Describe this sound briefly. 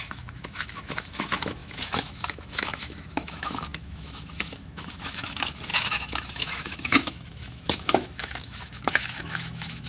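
Cardboard and plastic watch packaging being handled as a smartwatch is worked out of its box insert: continual crinkling and rustling with many sharp little clicks and snaps.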